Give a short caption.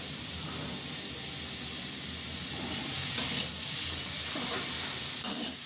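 Sliced onions sizzling with a steady hiss in a hot, dry steel kadai with no oil.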